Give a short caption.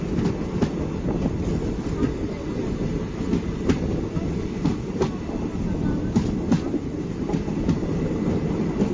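Passenger train coaches running along the track as heard from an open doorway, gathering speed after departure: a steady rumble of wheels on rail with irregular clicks over rail joints.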